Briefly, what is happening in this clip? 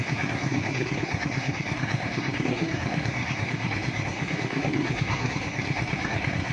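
A small engine or motor running steadily at a constant idle, with a fine rapid pulsing and no change in speed.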